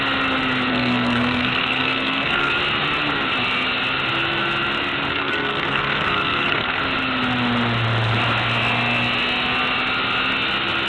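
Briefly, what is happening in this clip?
Lola T496 racing car's engine heard close up from on board, running hard up a winding hill climb. The revs repeatedly climb and fall back as it accelerates, shifts and slows for bends, over steady wind and road rush.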